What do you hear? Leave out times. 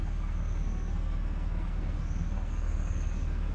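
A vehicle driving along a wet gravel road.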